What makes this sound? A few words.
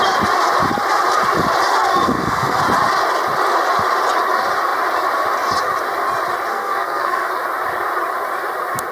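geese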